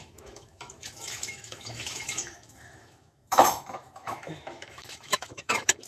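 Steel dishes being washed by hand: scrubbing over a metal basin, then a sharp clatter a little past halfway and a quick run of metal clinks near the end.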